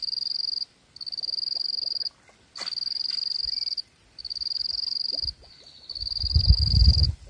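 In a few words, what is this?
animal call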